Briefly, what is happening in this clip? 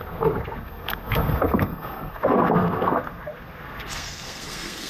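A few knocks and rustles.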